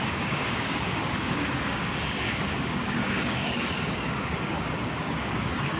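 Steady rushing noise of street traffic and wind heard from a bicycle moving along a road, with no single sound standing out.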